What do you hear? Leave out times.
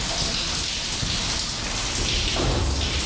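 Footsteps on a steel stairway and the rustle of clothing and a backpack as people climb, over a steady crackling hiss with many small ticks.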